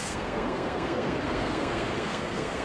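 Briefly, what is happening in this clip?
Whitewater rapids rushing loudly around a kayak, with splashing from the paddle strokes, heard from close on the water.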